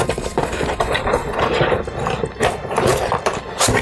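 Items being handled inside an open cardboard box: irregular clicks, taps and rustles of cardboard and packaging as a hand rummages through it.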